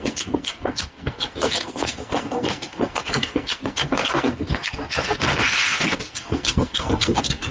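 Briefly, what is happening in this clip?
Close-miked mukbang eating sounds: a person chewing a mouthful of food.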